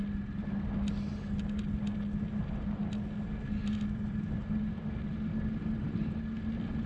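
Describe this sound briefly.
Wind rushing over an action camera's microphone on a bicycle coasting downhill, with road noise underneath.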